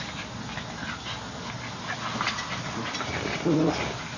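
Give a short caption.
An American Staffordshire terrier puppy and a Chihuahua–pit bull mix puppy play-fighting.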